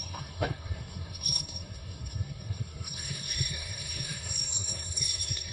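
Russian Railways passenger coaches rolling slowly past on the track: a steady low rumble with a few sharp clanks early on. A high metallic squeal sets in about halfway through.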